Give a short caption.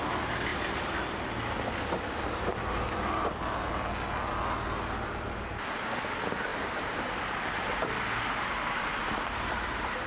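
Jeep Wrangler driving slowly past close by on a dirt track, its engine running steadily.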